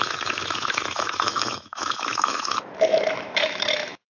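Loud slurping from a mug: one long slurp, a brief break about two seconds in, then a second slurp followed by shorter slurps and swallows near the end.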